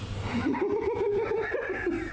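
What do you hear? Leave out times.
People laughing.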